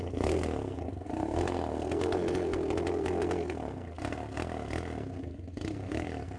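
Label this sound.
minibike engine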